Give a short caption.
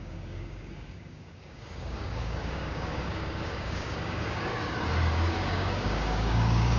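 Diesel engines of large intercity coaches running.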